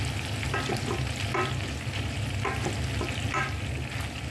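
Turkey necks sizzling as they fry in a pan, with four sharp clinks against the pan; the second and fourth are the loudest.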